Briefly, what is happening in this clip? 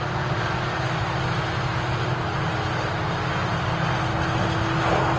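Claas Jaguar forage harvester chopping maize and blowing it into a trailer, its engine and chopping gear running steadily, with the engines of the tractors alongside.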